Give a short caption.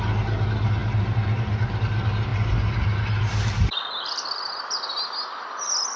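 A railway train running: a steady low engine hum over rumble.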